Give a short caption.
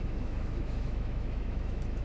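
A fishing boat's engine running at a steady drone.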